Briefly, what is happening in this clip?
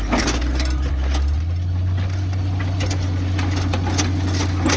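Tow truck driving over a rough dirt track: its engine running steadily, the engine note stepping up and down a few times as the revs change, over constant rattling and knocking from the bumpy ride.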